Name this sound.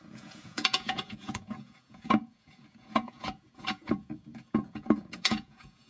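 handling noise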